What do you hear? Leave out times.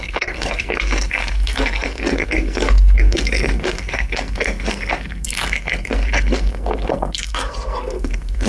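Close-up crunching and chewing of sauced fried chicken: the crisp coating crackles as the meat is bitten and pulled from the drumstick bone.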